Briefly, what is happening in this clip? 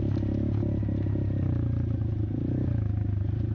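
Dirt bike engine running at low revs on a rough trail.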